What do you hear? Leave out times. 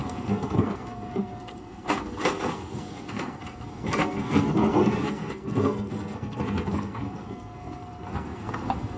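Tata Hitachi Zaxis 120H hydraulic excavator running with a steady hum, with repeated irregular scraping, clanking and crunching as its steel bucket digs into rocky soil.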